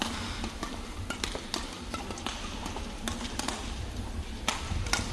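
Badminton rally: rapid, irregular sharp clicks of rackets striking the shuttlecock back and forth, mixed with players' shoes tapping on the court.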